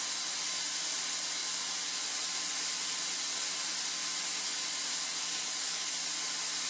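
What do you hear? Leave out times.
Atlas Copco ZR90 VSD-FF oil-free rotary screw air compressor running steadily: an even hiss, strongest in the high end, with a faint steady whine underneath.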